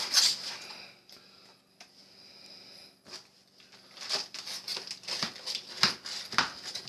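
Aluminium foil crinkling and tearing as a serrated knife saws it open over a roast, an uneven run of crackles and rustles. It is loudest in the first half-second and again over the last few seconds, quieter in between.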